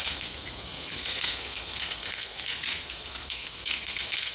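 Scattered light clicks and clinks of jointed tent poles knocking together as they are taken out and handled, over a steady high cricket chirring.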